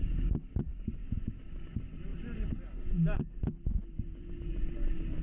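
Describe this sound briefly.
Small motorcycle riding over a rough dirt and brick lane: a low engine hum under a steady rumble, broken by many irregular knocks and rattles from the bumps.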